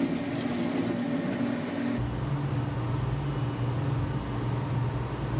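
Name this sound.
water tap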